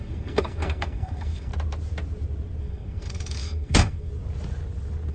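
Steady low drone of an airliner cabin, with a few light clicks, a short hiss a little past three seconds in, and a single sharp knock about four seconds in, the loudest sound.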